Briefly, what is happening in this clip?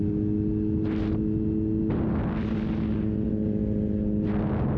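Kawasaki Z H2's supercharged inline-four running as the bike slows.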